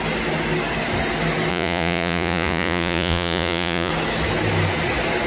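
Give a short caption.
Carpet extraction wand drawing water out of soiled commercial carpet: the steady rush of the extractor's vacuum suction with a low machine hum underneath, unbroken as the wand sweeps back and forth.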